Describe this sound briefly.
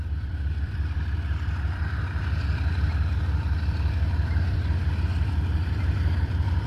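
Two GE TE33AC diesel-electric locomotives hauling a train, their GEVO V12 diesel engines running with a deep, evenly pulsing rumble that grows louder as they come closer.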